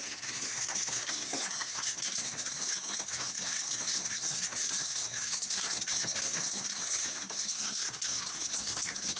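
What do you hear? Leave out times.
Tippler pigeons in a loft cooing, over a steady high hiss with many small clicks throughout.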